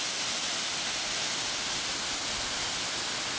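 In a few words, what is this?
ambient noise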